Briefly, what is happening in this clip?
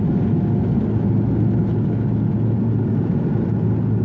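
Pilatus PC-12's single Pratt & Whitney PT6A turboprop at takeoff power, heard from inside the cabin. It makes a loud, steady propeller drone with a deep hum over engine rumble, through the takeoff roll and lift-off.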